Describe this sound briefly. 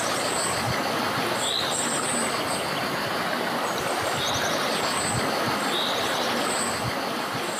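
Evening outdoor ambience with a steady hiss. Birds are chirping over it.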